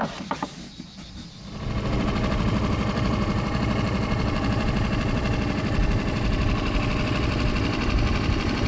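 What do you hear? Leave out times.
A few sharp knocks and clatters as a wooden cutting board and knife are handled.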